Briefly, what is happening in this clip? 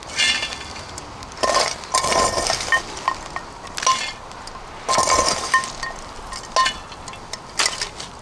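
Metal cookware clinking and scraping: short bursts of scraping and rattling, broken by several sharp, ringing metal clinks.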